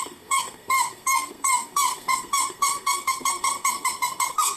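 A string of about twenty short, high squeaks, each dipping slightly in pitch, speeding up from about two to about five a second and stopping just before the end.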